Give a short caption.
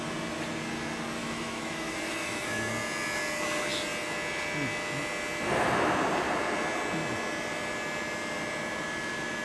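CNC vertical turning lathe running under power, a steady machine whine made of several tones.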